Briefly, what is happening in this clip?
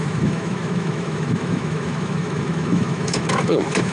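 A Ford 7.3-litre Power Stroke turbo-diesel V8 idling steadily, heard from inside the cab.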